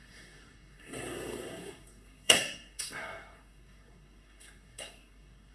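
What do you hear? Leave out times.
Knife and fork working on a ceramic plate while cutting apart a smoked fish: a few light taps.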